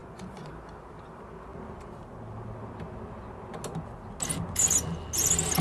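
Low handling sounds, then from about four and a half seconds in several short bursts of a cordless brushless drill driving screws into a steel electrical box, fastening a mud ring over a switch.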